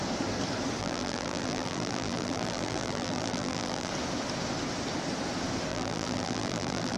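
Fast mountain river rushing over boulders: a steady hiss of white water, with a faint steady low hum underneath.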